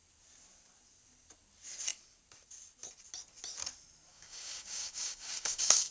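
Scratching and scrabbling of a cat's claws on a plastic laundry basket as it paws around inside it. It starts with a few scattered scrapes about one and a half seconds in and grows into a busy, louder run of scratches near the end.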